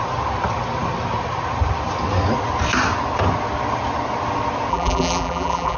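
Chef's knife chopping pumpkin on a bamboo cutting board: a few sharp knocks as the blade hits the board, the two loudest about two and a half and three seconds in. A short clink of pumpkin pieces dropped into a stainless-steel bowl at the start, over a steady hum.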